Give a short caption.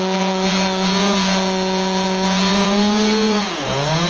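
A chainsaw cutting through a bundle of sawmill slabs.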